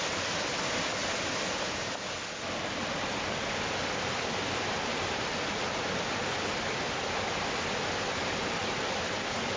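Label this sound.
waterfall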